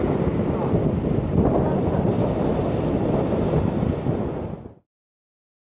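Wind buffeting the microphone over the wash of a choppy sea. It fades out quickly to silence about four and a half seconds in.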